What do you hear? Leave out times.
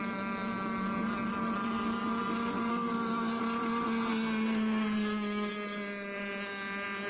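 Radio-controlled racing boats running flat out, a steady high-revving buzz.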